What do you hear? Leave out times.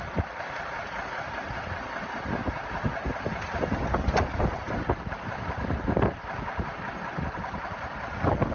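Heavy trucks' diesel engines running steadily during a recovery.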